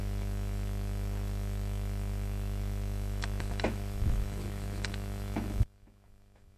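Steady electrical mains hum on the recording, with a few faint clicks, that cuts off abruptly about six seconds in.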